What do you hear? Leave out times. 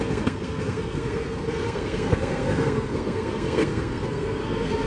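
Freight cars of a CSX train rolling past at speed: a steady rumble of steel wheels on rail with scattered clicks over the joints. Faint thin wheel squeals come and go.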